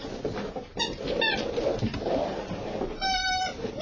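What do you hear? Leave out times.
Chihuahua puppy scrabbling round and round on carpet in a chase game, with a few short, high-pitched squeaks.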